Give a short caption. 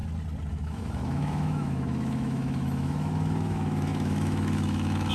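A vehicle engine running steadily.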